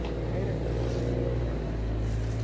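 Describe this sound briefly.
An engine running steadily at a constant speed, a loud, even low drone.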